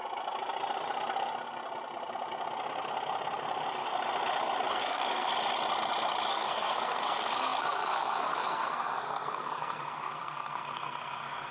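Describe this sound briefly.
ESU LokSound hifi sound decoder in a model Class 37 diesel locomotive playing the English Electric V12 diesel engine sound through the model's small speaker as the train runs.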